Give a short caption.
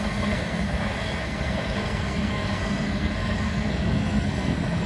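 Empty coal cars of a freight train rolling past: a steady rumble and clatter of steel wheels over the rails.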